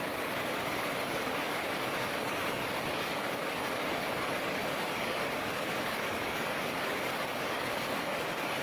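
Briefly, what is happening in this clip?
A long string of firecrackers going off without pause, the bangs so rapid that they merge into one dense, steady crackle.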